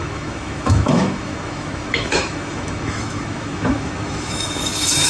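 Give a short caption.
Kitchen handling noises: a few sharp knocks and clacks of cookware or utensils.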